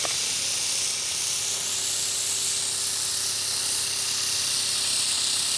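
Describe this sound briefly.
Small steam turbine running on steam from a Mamod model boiler.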